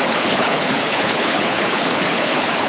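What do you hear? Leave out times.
Fast-flowing creek rushing over a small concrete spillway: a loud, steady roar of falling, churning water.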